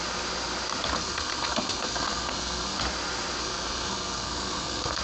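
Slow typing on a computer keyboard: a run of about ten separate key clicks starting about half a second in, a single click in the middle and a few more near the end, over a steady faint hiss.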